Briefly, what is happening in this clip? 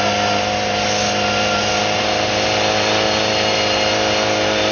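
Off-road 4x4 truck engine running: a low steady drone.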